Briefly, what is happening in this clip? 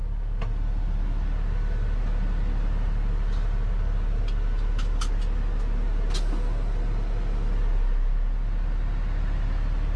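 Heavy-duty tow truck's diesel engine running from inside the cab while it tows a truck.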